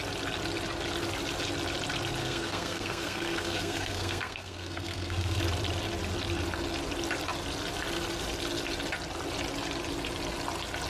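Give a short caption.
Breaded mozzarella sticks deep-frying in a saucepan of hot oil.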